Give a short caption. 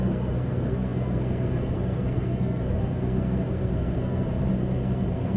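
Steady idle of a New Flyer C40LF city bus's CNG engine, heard inside the cabin while the bus stands at a stop, with an even low hum.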